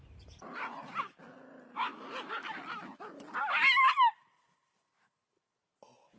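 Small dog yapping and yelping while it scuffles with a cat, loudest about three to three and a half seconds in, then cut off abruptly.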